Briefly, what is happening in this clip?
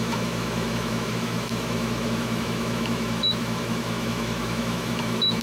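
2003 Sharp Comfort Touch window air conditioner running with a quiet, steady low hum and fan noise.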